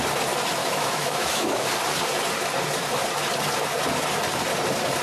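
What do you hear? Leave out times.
Water splashing and pouring into a koi transport tank as a net of koi is emptied into it, over a steady rush of water in the tank.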